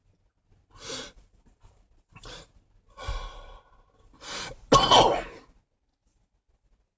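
A man exhaling smoke and coughing after a hit from a cannabis pipe: several short, breathy bursts, the loudest and longest about four and a half seconds in.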